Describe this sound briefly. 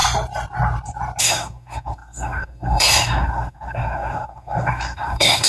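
Prawns frying in butter in a pan on the stove, stirred with a utensil.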